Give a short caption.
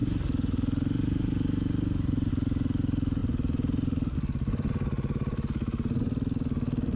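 KTM 450 single-cylinder four-stroke dirt bike engine running under way, its pitch rising and falling with the throttle.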